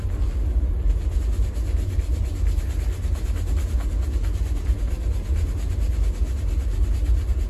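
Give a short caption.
Fingers scrubbing a shampoo-lathered scalp: continuous rubbing and squishing of foam and hair over a low rumble.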